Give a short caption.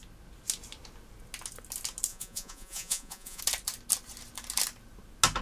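Foil booster pack of Japanese Pokémon cards crinkling and rustling as it is handled and cut open with scissors: a steady run of faint short crackles.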